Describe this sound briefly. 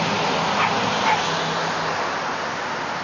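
Small dog yapping.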